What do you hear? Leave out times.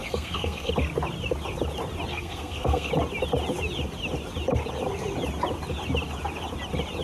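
A large flock of young chickens peeping and clucking all at once, a dense, unbroken chatter of short high chirps.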